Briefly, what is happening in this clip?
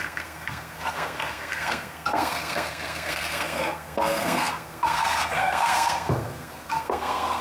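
Flat trowel scraping and rubbing over Kerdi waterproofing membrane on a wall in repeated strokes, with a few sharper scrapes, pressing the excess thinset mortar out from under the membrane.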